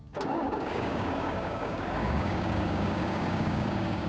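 Air-cooled V8 diesel engine of a Magirus-Deutz 230 D 22 AK truck running loud and steady, with the rush of its engine-driven cooling fan; it cuts in abruptly about half a second in.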